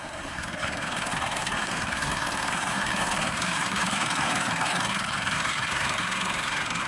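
Farm tractor's engine running steadily as it pulls a disc harrow through dry soil, the discs' scraping and rattling swelling to its loudest past the middle, then easing off.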